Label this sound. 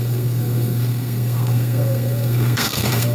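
plastic bag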